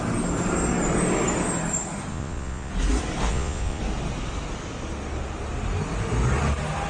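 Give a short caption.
City street traffic: cars and a city bus running along the avenue with a steady low engine rumble that swells a couple of times, and a few sharp clicks.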